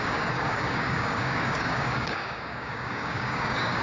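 Steady rushing outdoor noise, with one sharp tap about two seconds in: shoes landing on concrete after a jump down off a ledge.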